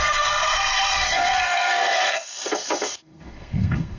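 Angle grinder with a cut-off disc cutting through a long steel plate: a steady high grinding whine that cuts off suddenly about three seconds in.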